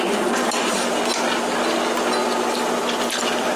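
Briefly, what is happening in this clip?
Stainless steel pan of water simmering on the stove with yardlong beans in it: a steady hiss, with a few small sharp ticks and pops scattered through it and a faint steady hum underneath.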